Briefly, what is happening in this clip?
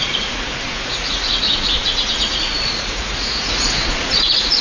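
Small birds chirping and singing on and off throughout, with fast trills and short whistles that slide up and down in pitch, heard faintly over a quiet hiss.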